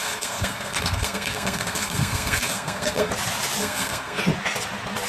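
Bubble wrap rustling and crackling as a plastic-wrapped album is slid out of a bubble-wrap pouch, with a few sharp crinkles.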